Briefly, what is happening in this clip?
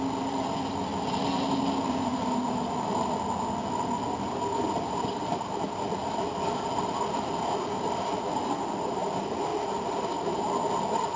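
HO-scale model coal train rolling past: a steady rumble and clatter of the hopper cars' wheels on the track.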